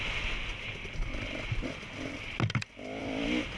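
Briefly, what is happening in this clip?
Dirt bike engine revving up and down as it is ridden over rough dirt trail.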